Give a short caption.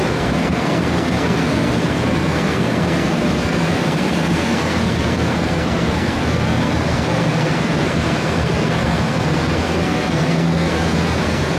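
Several water-damage restoration air movers (floor blower fans) running together, a steady rush of air over a constant low hum, drying out a flooded floor.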